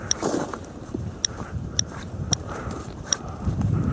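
Hand-held radiation dosimeter chirping at irregular intervals, about five short high-pitched chirps, each one a detected particle, as it measures the radiation level of about 0.33 microsieverts per hour, over faint handling rustle.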